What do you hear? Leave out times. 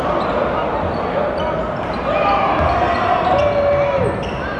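Basketball game in a gym: a basketball dribbled on the hardwood court, sneakers squeaking, and the crowd's chatter and shouts echoing around the hall.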